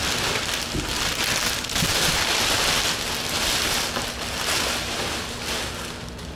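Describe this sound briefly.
Clear plastic sheeting crinkling and rustling in surges as it is pulled up and off a tall cabinet and bundled up.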